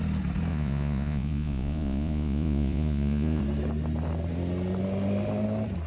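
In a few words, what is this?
motorcycle engine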